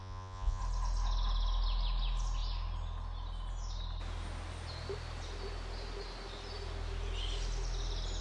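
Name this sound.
bird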